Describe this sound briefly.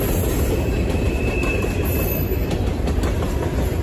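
Freight cars (covered hoppers, boxcars and centerbeam flatcars) rolling past on the rails: a steady rumble of steel wheels with clickety-clack over the rail joints.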